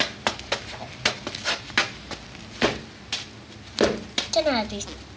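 A small plastic digging tool tapping and scraping at a crumbly block on a concrete floor: a run of sharp clicks and knocks, with two louder knocks about three and four seconds in.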